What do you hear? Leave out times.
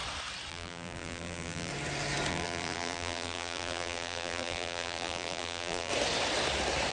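HO scale model trains rolling on sectional track: a steady rushing hiss of metal wheels on the rails.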